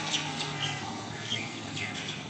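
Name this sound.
bird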